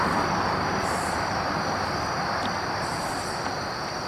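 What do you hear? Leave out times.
Woodland ambience: a steady, pulsing chorus of crickets over a low rushing background that slowly fades and swells again.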